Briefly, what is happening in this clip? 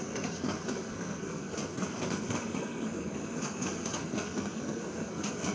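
Freight train cars rolling steadily past, a continuous rumble of steel wheels on rail with frequent clicks and clatter as the wheels cross rail joints.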